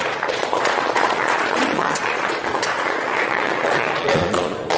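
Audience applauding, a dense patter of many hands clapping, with a few single claps standing out near the end.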